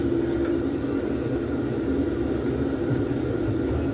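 A steady low mechanical hum runs throughout at an even level, with a brief light clink of a spoon against a saucer right at the start.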